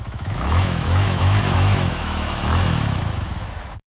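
Motorcycle engine revving, its pitch rising and falling a few times with the loudest revs a little after one second and near three seconds. The sound starts and cuts off abruptly.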